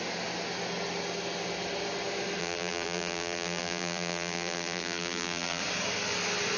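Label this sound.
vacuum cleaner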